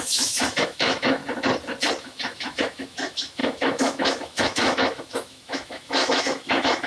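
A cooking utensil scraping and knocking against a frying pan in quick, irregular strokes as ground beef is stirred and broken up.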